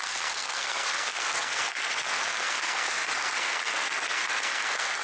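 Audience applauding at the end of a talk, a steady dense clapping that fades out at the very end.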